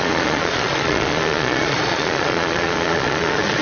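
Steady loud workshop machine noise: a continuous rushing with a low hum under it and short hissing bursts every second or so.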